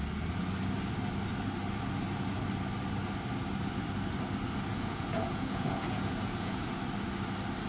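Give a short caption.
Heavy diesel dump truck engine running.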